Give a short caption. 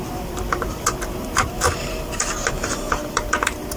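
Multimeter probe tips tapping and scraping on the LED board of an opened LED floodlight as each LED is tested in turn: quiet, scattered light clicks and short scratches at an irregular pace.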